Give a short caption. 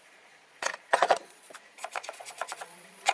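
Handling a plywood drywall toolbox.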